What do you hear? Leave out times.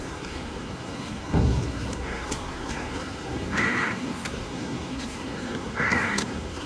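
Birds calling outdoors.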